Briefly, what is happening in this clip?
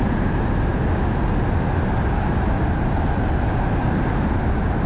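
Steady wind rush and engine noise of a Cessna 140 landing, heard on a camera mounted outside on the wing strut, from final approach to the landing roll on the runway. A faint steady whine comes in during the roll-out.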